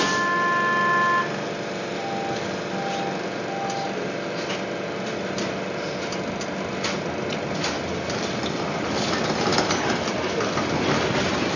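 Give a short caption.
Street tram running along its rails, heard from inside the front of the car: a steady rumble of wheels and motors with clicks over the track and brief wheel squeals now and then.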